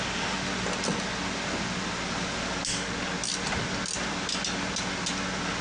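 Several sharp metallic clicks about half a second apart, from a little past the middle, as the cam bearing cap bolts on a 4.6 L two-valve V8 are loosened with a hand tool. A steady hum runs underneath.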